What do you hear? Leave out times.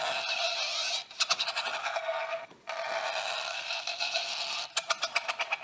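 Dry rattling and scraping of dried plant stems and seed heads as a small handmade puppet theatre is worked by hand.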